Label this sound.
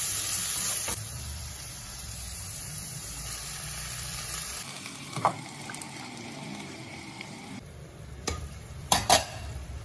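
stir-frying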